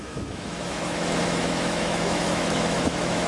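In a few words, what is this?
engine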